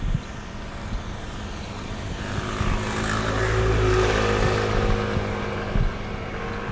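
An engine-driven vehicle passing by, swelling to its loudest about three and a half to four and a half seconds in and then fading, over a steady low wind rumble on the microphone.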